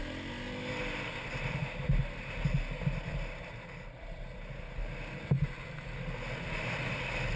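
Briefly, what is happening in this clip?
Dirt bike engine running and rising and falling in revs as the bike is ridden over a rough dirt trail, with wind buffeting the microphone and occasional knocks from bumps.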